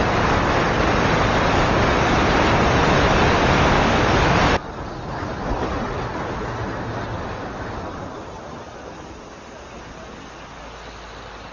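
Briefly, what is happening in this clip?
Vehicle under way: a loud, even rushing noise of motion and wind, with no clear engine note.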